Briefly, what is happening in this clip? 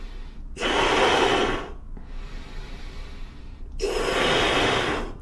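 A person blowing into an origami paper balloon (water bomb) to puff it up.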